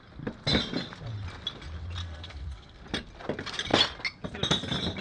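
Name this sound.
glass bottles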